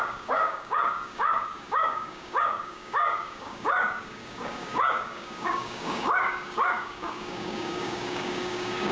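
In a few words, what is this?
dog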